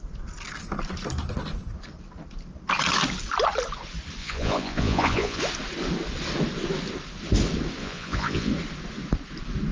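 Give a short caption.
Kayak paddle strokes dipping into still swamp water.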